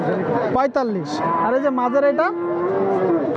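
A cow mooing: one long, steady low call lasting about two seconds, beginning with a downward slide in pitch, over the chatter of people.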